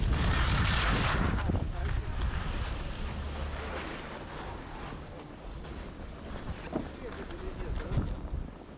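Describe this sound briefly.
Wind buffeting the microphone of a skier's body-worn camera during a downhill run, with the hiss of skis sliding and scraping on packed snow.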